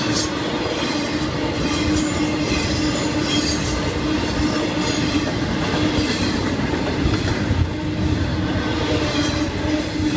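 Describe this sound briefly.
Florida East Coast Railway freight train's cars rolling steadily past: a continuous rumble and clatter of steel wheels on the rails, with a steady tone running through it.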